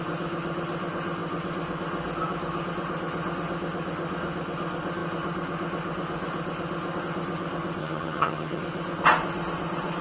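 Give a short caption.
Pneumatic glove turning machine at work: a steady machine hum.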